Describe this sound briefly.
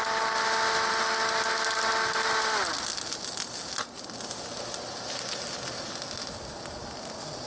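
Microwave oven cooling fan overvolted to about 400 volts, running with a loud high whine over a hiss.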